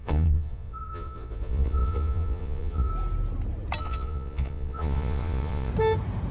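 A loud thump, then a car's warning chime, a short single tone sounding about once a second for around four seconds, over a low engine rumble. About six seconds in comes one brief car-horn toot.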